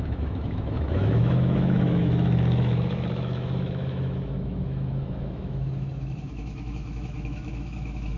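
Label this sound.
car engine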